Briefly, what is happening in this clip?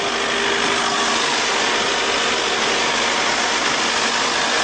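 Rice combine harvester running, its engine and machinery giving a loud, steady drone at a constant pitch.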